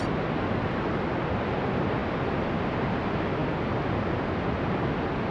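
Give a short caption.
Steady rushing of Helmcken Falls, a tall waterfall plunging into its canyon.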